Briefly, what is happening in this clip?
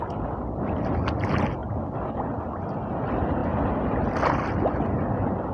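Sea water sloshing and lapping against the hull of a small outrigger boat adrift, a steady wash with a few short clicks.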